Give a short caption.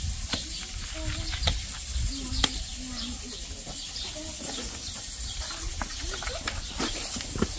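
Goats bleating in short calls.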